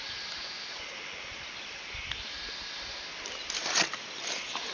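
Steady faint outdoor background hiss with a few soft low bumps, and a short, loud brushing rustle on the microphone about four seconds in, as the camera is handled.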